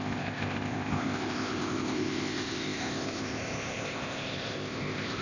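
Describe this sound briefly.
Racing go-kart engines running on the track: a steady buzzing engine drone whose pitch rises and falls a little as the karts accelerate through the corners.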